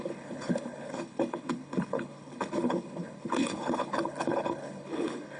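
Fingers and fingernails scratching, tapping and clicking at a grille glued into the rim of a PVC pipe as it is pried at by hand without coming loose: a run of small irregular clicks and scrapes, with one sharper click near the middle.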